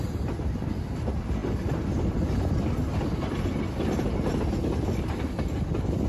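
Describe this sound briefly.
Heritage passenger train's carriages rolling along the track, a steady rumble with clickety-clack over the rail joints, heard close up from an open carriage window.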